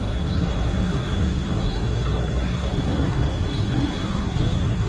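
Outdoor pond-side ambience: a bird gives a short, high rising chirp about every two seconds over a steady low rumble and a thin, steady high-pitched tone.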